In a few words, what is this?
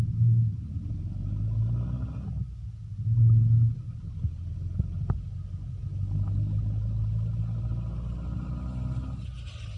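vehicle engine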